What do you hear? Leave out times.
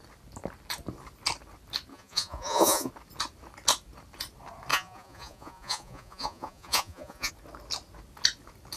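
Wet chewing and lip smacking of a person eating rice and chicken curry by hand: many short, sharp mouth clicks.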